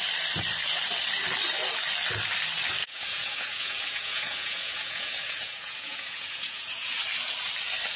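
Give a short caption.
Pork and potato pieces frying in oil in a turmeric curry base, a steady sizzle with scattered scrapes and knocks of a spoon stirring them in the pan.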